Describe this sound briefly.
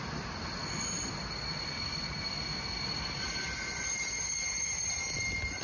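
Passenger train slowing into a station: steady high squealing from the wheels and brakes over the rumble of the cars on the track.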